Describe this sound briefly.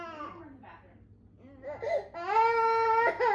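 A toddler crying.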